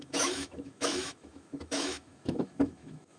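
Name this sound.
power drill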